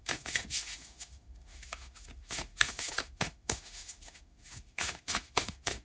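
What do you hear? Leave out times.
A deck of tarot cards being shuffled by hand: a run of irregular soft clicks and swishes as the cards slide and slap against one another.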